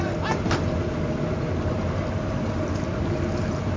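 Motorboat engine running steadily, a low rumble with a steady hum over it, and two sharp knocks about half a second in.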